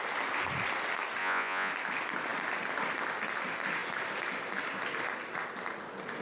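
Audience applauding: many hands clapping in a dense patter that gradually thins and fades toward the end.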